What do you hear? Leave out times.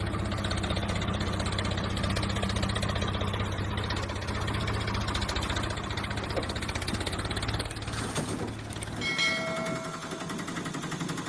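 Tractor engine sound running steadily with a fast knocking beat.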